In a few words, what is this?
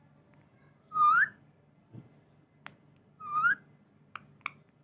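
parrot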